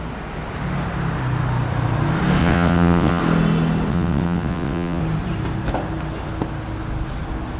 Entrance to traditional markets, Road around the corner, Discharge, Small alley, Traditional Market, Traffic Sound
Sony PCM D50